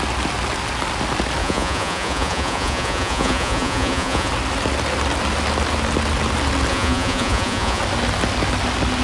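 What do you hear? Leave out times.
Steady rain falling, with scattered drops ticking on an umbrella overhead and a low rumble underneath.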